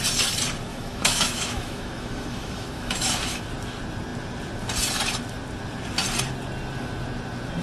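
Metal pizza turning peel scraping and clinking against the floor and mouth of a wood-fired pizza oven as pizzas are turned, in a series of short irregular scrapes with a sharper clink about a second in and another near the end. A steady low hum runs underneath.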